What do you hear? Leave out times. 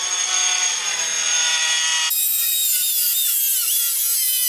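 Cordless circular saw, running in a guide track, ripping through a panel of wooden door boards.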